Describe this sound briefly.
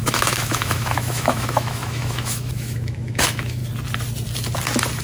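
Hands crushing and crumbling blocks of reformed gym chalk: irregular soft crunches and crackles, with a few sharper, louder cracks, over a steady low hum.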